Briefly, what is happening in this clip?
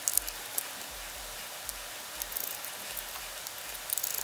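Small screwdriver and metal parts clicking and tapping as a panel is screwed onto a small amplifier board.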